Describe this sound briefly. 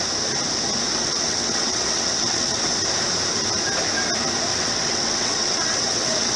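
Chance Rides miniature train running along its track: the locomotive's engine and the wheels on the rails, getting slightly louder as it pulls away, over a steady high-pitched hiss.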